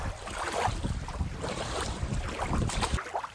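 Wind buffeting the microphone over small waves lapping in shallow water at the shore, cutting off abruptly about two and a half seconds in.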